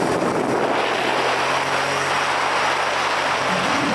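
Steady rush of wind and road noise from a vehicle moving at racing speed, with a faint low hum setting in about a second in.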